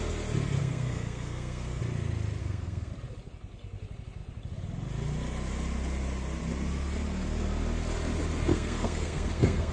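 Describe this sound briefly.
Motorcycle engine running under way.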